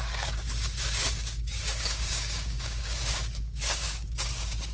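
Plastic bag crinkling and rustling as it is handled, with two sharper crackles near four seconds in, over a steady low hum.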